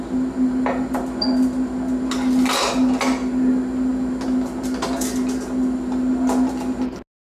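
Petri dishes being picked up and set down on an aluminium-foil-covered bench: a few light clicks and short foil rustles over a steady low hum.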